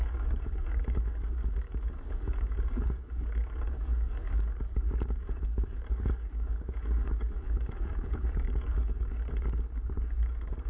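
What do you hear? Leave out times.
Mountain bike being ridden over a leaf-covered dirt trail: the bike and tyres rattle and clatter over the ground, with many small knocks. Wind on the microphone makes a loud, steady rumble underneath.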